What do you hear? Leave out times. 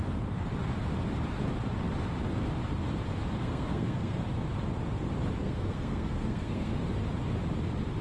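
Steady rushing wind and tyre noise from a car cruising at freeway speed, heard from a camera mounted on the car's hood with wind buffeting the microphone.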